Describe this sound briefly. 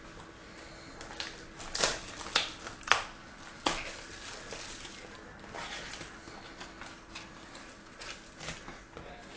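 Plastic shrink wrap and a foil pack wrapper crinkling as sealed trading-card mini boxes are unwrapped by hand, with scattered sharp clicks and taps from the boxes being handled.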